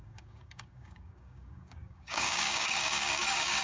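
A few faint ratchet clicks, then a little over two seconds in a power ratchet starts and runs loud and steady, spinning a 10 mm thermostat housing bolt out with a socket on an extension.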